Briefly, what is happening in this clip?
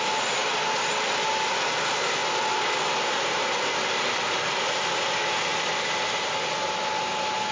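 Case IH 9240 combine running steadily while harvesting corn: its engine and threshing machinery make a loud, continuous mechanical noise.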